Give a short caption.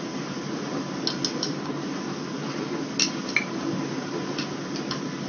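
Small metal parts of an OMVL Reg Fast CNG injector rail, the steel plungers and pin bracket, clinking and tapping against each other as they are handled: about a dozen light, sharp clicks at irregular intervals.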